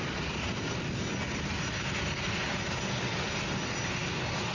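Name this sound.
jet engine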